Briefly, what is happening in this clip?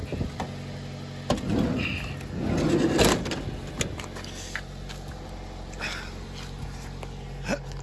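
Subaru Sambar's 660 cc four-cylinder engine idling steadily.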